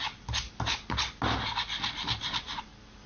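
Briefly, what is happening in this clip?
Metal spoon stirring a glue-and-shaving-foam slime mixture in a plastic tub: irregular clicks and taps of the spoon against the plastic, with stretches of scraping.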